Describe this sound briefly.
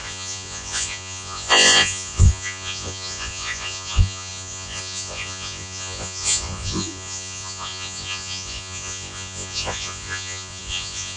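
Kitchen utensils clattering.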